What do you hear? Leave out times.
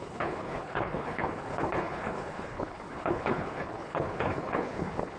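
Fireworks display: aerial shells bursting in a rapid, dense series of sharp bangs, some with an echoing tail.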